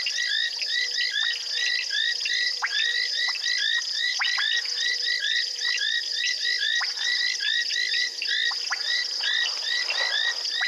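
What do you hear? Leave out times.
A dense frog chorus at a waterhole: many frogs calling at once, their short chirping notes overlapping in a steady din.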